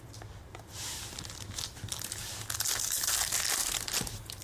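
A foil trading-card pack wrapper being torn open and crinkled by hand. The crackling starts about half a second in, is loudest between two and a half and three and a half seconds in, then dies away.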